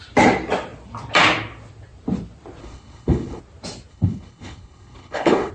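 Handling noises: about a dozen irregular knocks and clunks, the loudest about half a second and a second in.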